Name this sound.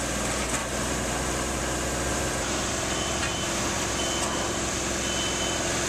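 boom lift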